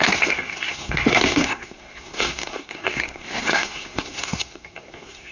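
Footsteps crackling through dry leaf litter and twigs on the forest floor, with rustling of low undergrowth, in uneven bursts about once a second that grow quieter near the end.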